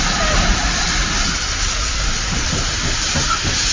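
Steam locomotive hauling a passenger train, heard from a distance as a steady hiss over an uneven low rumble.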